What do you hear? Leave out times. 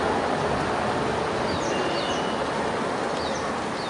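WDP4D diesel locomotive approaching from a distance under load up a grade, with a steady engine rumble.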